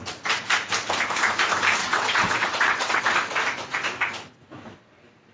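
Audience applauding: many hands clapping for about five seconds, then dying away.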